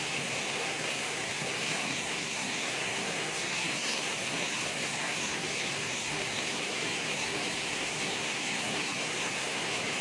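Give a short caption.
Heavy rain falling steadily, a continuous even hiss with no breaks.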